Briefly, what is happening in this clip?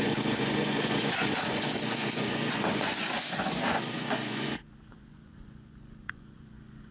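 Engine-driven hydraulic power unit running loudly while a hose-fed Holmatro hydraulic cutter works through a car's pillar, with sharp cracks and pops of metal giving way.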